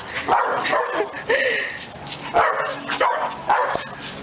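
A puppy barking: a run of short, high yapping barks, about seven of them, one after another.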